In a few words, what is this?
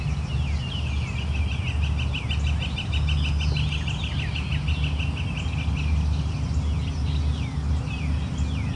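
turkey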